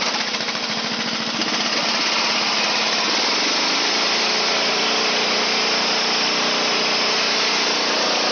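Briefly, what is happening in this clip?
1979 Roper 8 hp lawn tractor's engine running steadily under load as the tractor pushes through deep snow, its pitch dipping and rising slightly a few times.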